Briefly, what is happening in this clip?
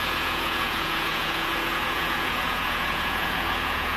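Truck engine running steadily while a container is being tipped over.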